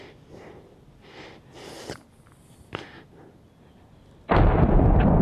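A single shotgun shot at a turkey, sudden and very loud about four seconds in, followed by a long echo that fades slowly.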